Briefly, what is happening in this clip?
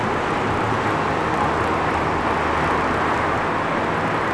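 Steady road traffic noise rising from a main road below.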